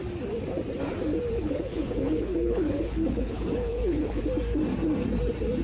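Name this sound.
pigeon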